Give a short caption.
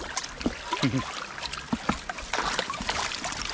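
Shallow seawater sloshing and splashing as a person wades and jabs a long metal pole at a crab.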